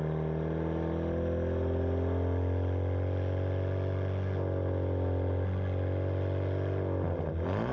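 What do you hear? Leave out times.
Hyundai Veloster Turbo's 1.6-litre turbocharged four-cylinder running through a straight-piped exhaust with a 3-inch catless downpipe and no mufflers or resonators, driving slowly.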